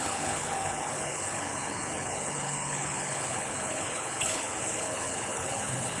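Steady rushing hiss of background noise, with a small knock at the very start and another about four seconds in.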